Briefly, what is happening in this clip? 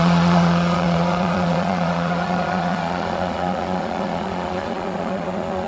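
Mk2 Ford Escort rally car's engine revving hard through the gears, the pitch climbing and dropping with each change.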